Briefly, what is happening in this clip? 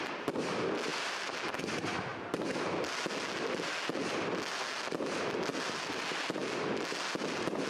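Fireworks display: shells bursting into a dense, continuous crackle of crackling stars, over repeated dull booms.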